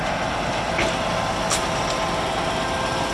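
Freightliner boom truck's diesel engine running steadily, powering the Effer knuckle-boom crane as it moves a pallet of shingles. A steady high whine sits over the engine, and a few short sharp clicks or knocks come through.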